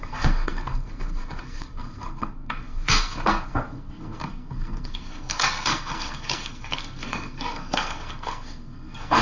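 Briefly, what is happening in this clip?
Cardboard boxes and card packaging being handled by hand: irregular rustling with scattered knocks and taps.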